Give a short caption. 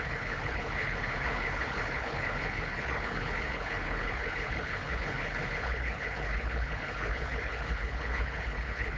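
A 1999 Chevy Suburban's 6.5 turbo diesel V8 running at the tailpipe.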